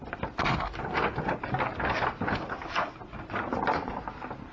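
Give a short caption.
A paper instruction sheet rustling and crackling as it is unfolded and handled.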